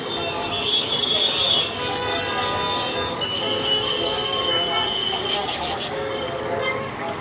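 Diesel excavators working, their engines running under a constant din, with several long pitched tones like horns sounding over it, overlapping one another.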